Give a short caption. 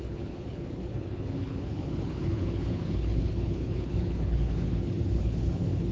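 Automatic car wash heard from inside the car during the spot-free rinse: a steady low rumble of the wash machinery with a steady hum, and water spraying over the glass.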